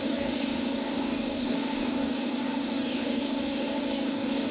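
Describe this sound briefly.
A piston air compressor running steadily, a loud low drone with a rapid even pulse, supplying air to a gravity-feed spray gun that is spraying polyester gelcoat, with a hiss of air over it.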